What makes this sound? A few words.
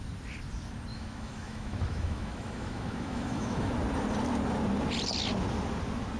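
starling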